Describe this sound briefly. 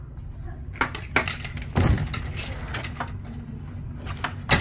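A sliding glass balcony door is pushed open past rattling vertical blinds.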